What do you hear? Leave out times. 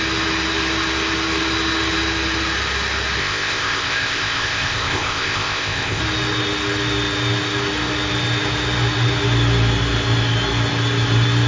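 A few clicks and knocks.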